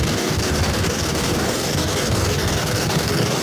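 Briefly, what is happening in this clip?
Carbureted V8 with a Holley four-barrel carburetor running roughly, its throttle worked by hand at the carburetor so the rumble swells and dips. It is running lean, starved of fuel, and needs the throttle fed to keep going; the owner suspects the carburetor needs adjusting.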